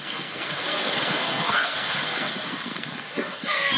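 Small waves breaking and washing up on a sandy beach, a steady rush, with faint distant voices and a short high call just before the end.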